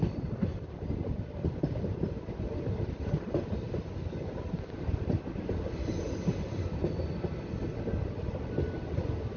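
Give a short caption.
Express train heard from on board, hauled by an ALCO WDG-3A diesel locomotive: steady running rumble with rapid wheel clicks on the rails and faint high wheel squeal on the ghat curves.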